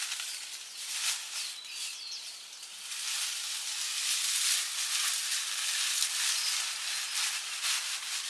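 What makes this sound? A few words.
rustling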